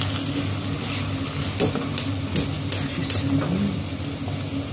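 Meat and onion frying and sizzling in a nonstick pan as a silicone spatula stirs them, with about five sharp clicks of the spatula against the pan between about two and three and a half seconds in. A steady low hum runs underneath.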